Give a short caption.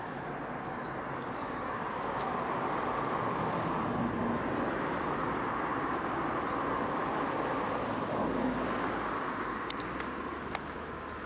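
Tracked excavator at work.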